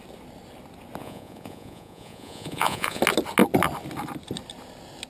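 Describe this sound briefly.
Sharp plastic clicks and knocks of a fish lip-gripper being pulled from its holder and handled against a plastic kayak.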